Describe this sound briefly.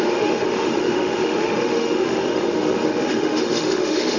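Steady roar of the forge, with a few scattered hammer strikes on steel.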